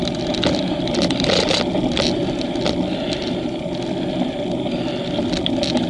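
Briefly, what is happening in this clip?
Steady riding noise of a road bike climbing slowly, picked up by a camera mounted on the bike.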